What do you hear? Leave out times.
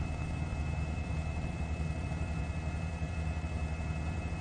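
News helicopter's engine and rotor noise: a loud, steady low drone with a steady high turbine whine on top.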